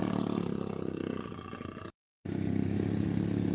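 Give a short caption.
Rental ATV (quad bike) engines running and revving on a dirt track, surging louder and easing off several times, with two brief dropouts.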